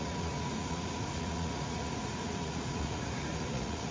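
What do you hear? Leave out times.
Steady hum and rush of running machinery in a jet cockpit, with a thin steady high tone over it.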